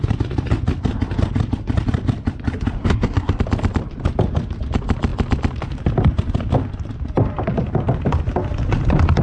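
Paintball markers firing in rapid strings, many sharp pops a second.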